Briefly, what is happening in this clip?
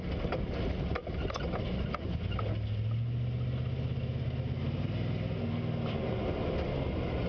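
Truck driving, its engine rising and falling in speed under heavy road and chassis noise, picked up close by a camera mounted under the vehicle beside the rear suspension.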